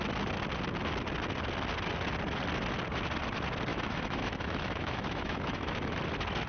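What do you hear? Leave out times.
Steady rumbling wind noise on the microphone of a camera mounted outside a Chevrolet Camaro beside its front wheel, with the car's running noise under it as it rolls away from a stop onto the track.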